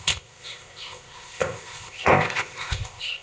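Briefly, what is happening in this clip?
Light handling of a template on a laminate floor.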